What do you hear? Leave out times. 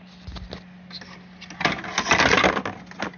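Hands fitting the plastic housing and parts of an Electrolux UltraOne vacuum cleaner back together: scattered plastic clicks, knocks and scrapes.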